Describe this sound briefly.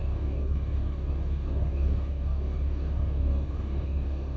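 Socata TB9 Tampico light aircraft's four-cylinder Lycoming piston engine and propeller, heard from inside the cabin as a loud, steady drone.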